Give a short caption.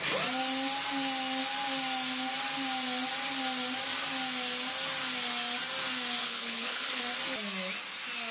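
Slow-speed dental handpiece running a fiber-post drill in a root canal, widening the post space.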